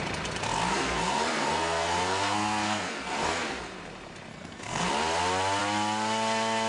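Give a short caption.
Zenoah G62 62cc single-cylinder two-stroke gasoline model-aircraft engine turning a 23x8 propeller, on its first running-in after a hand start.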